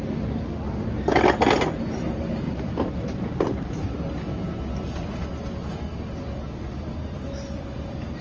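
Steady low rumble of street-market background noise with faint voices, broken about a second in by a brief clatter and then two lighter knocks.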